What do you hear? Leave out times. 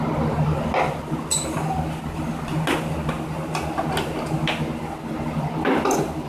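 Sharp metallic clinks and taps from a Phillips screwdriver and small screws working on a Honda XR50's bodywork fasteners.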